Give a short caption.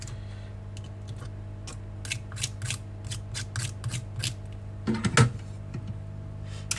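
Small hand tools clicking and tapping against loose broken glass fragments on a stripped iPhone X frame, in irregular bursts with a couple of denser clusters, over a steady low electrical hum.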